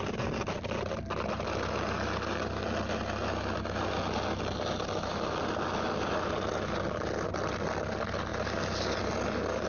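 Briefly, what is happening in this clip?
Car driving along a road, a steady rush of tyre and road noise with engine hum, heard from the open trunk with the asphalt passing just below.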